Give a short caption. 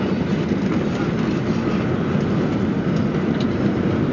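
Boeing 737-800 cabin noise during a gusty landing: a steady, deep rumble of engines and airflow.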